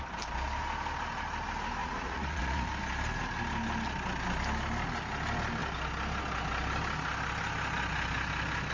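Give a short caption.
A Unimog off-road truck's diesel engine running steadily under load as the truck crawls through deep mud.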